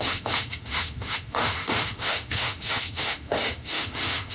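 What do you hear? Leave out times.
Shaving brush bristles stroking thick soap lather onto a stubbled face.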